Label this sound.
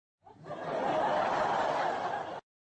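laugh track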